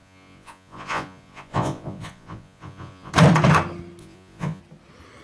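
Severin MW 7890 microwave oven's door being pulled open: a few light clicks and knocks, then a loud clunk about three seconds in as the latch lets go, with a short metallic ring after it.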